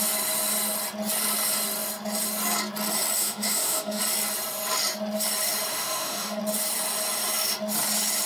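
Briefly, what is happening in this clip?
Wood lathe running with a steady motor hum while a hand-held chisel cuts into the spinning wooden vase blank, giving a continuous rasping hiss of shavings that breaks off briefly many times.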